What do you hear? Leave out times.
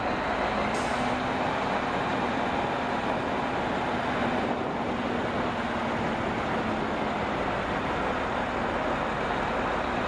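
Cummins L10 inline-six diesel engine of a 1997 Freightliner dump truck running steadily with the dump bed raised.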